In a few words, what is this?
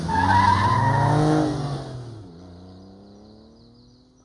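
car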